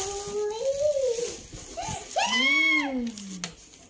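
Wordless voice sounds: a young child's drawn-out, high-pitched vocalising, then, about two and a half seconds in, a louder long exclamation that rises and then falls away in pitch.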